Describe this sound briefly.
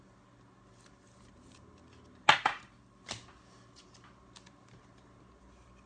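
Trading cards being slid into soft plastic sleeves by hand: faint crinkles and ticks of card and plastic.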